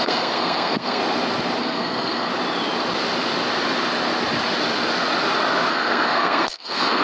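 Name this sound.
background noise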